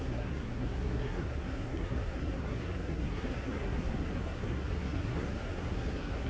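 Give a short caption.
Steady wind rush with engine and tyre drone from a 2016 BMW R1200RS motorcycle cruising at road speed on a coarse chip-seal surface, even and unbroken throughout.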